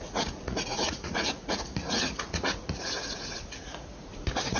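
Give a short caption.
Pen scratching across paper in quick, irregular strokes, like handwriting.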